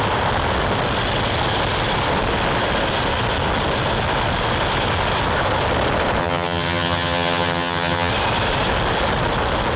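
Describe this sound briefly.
Racing truck running on the course, heard from its onboard camera: a constant, heavily overloaded rumble and rush of motor and running gear, with a faint whine that rises and falls in pitch.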